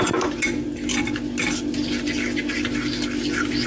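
Spoon stirring a wet marinade of milk, egg and spices in a ceramic dish, clinking and scraping against the dish, loudest in the first second. A steady low hum runs underneath.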